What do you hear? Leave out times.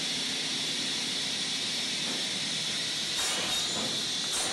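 Automatic cut-off saw for shortening wooden pallet blocks, running with a steady high hiss and whine.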